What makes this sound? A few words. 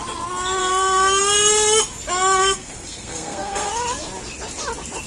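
chicken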